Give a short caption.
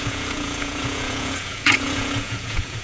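ATV engine running at low speed as the quad crawls through mud on a rough trail.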